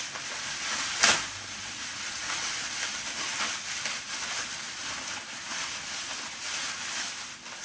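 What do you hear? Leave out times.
Plastic wrapping crinkling and rustling as hands unwrap resin doll parts.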